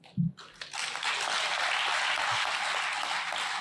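Audience applauding, starting about half a second in after a brief hush and then going on as a steady patter of many claps.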